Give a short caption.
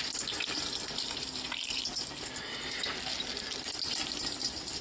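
Water squeezed from a handful of blanched spinach, dripping and trickling through a stainless steel colander into the pot beneath, with wet squelches and scattered light clicks of hands against the colander.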